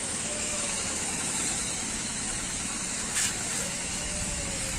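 Steady outdoor background noise, a low rumble with a hiss over it, and a faint click about three and a half seconds in.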